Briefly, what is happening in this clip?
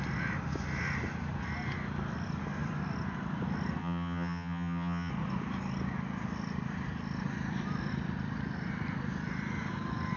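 A horse's hooves clip-clopping over a steady low rumble.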